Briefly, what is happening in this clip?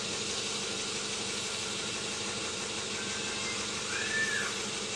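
Toyota Yaris engine idling, a steady low hum heard from inside the cabin.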